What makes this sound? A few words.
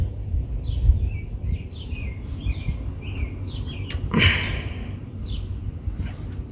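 bird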